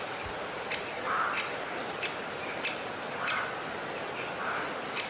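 A tiny metal spoon stirring chopped onion and tomato in a miniature clay pot, scraping and clicking against the pot every half second or so, over a steady hiss.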